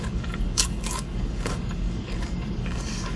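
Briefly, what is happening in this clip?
Close-up chewing of a crispy fried Korean cheese corn dog, with a few sharp crunches of the fried crust spread through. A low steady hum runs underneath.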